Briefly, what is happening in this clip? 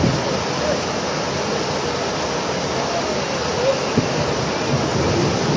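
River water rushing steadily over a low weir, with a few short low thumps scattered through it.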